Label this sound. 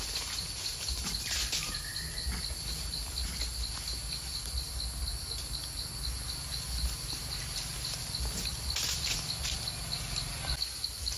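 birds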